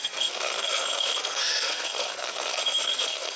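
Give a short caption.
Road bike rolling over rough pavement, recorded from its handlebars: tyre and road noise with frequent rattling and clicking knocks, under a thin steady high whine.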